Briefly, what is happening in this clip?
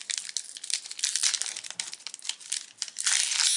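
Foil trading-card booster pack wrapper crinkling as it is handled and torn open by hand.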